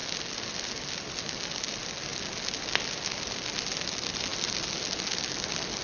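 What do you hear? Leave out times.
Fresh spruce boughs of a signal fire burning, with dense crackling and hissing.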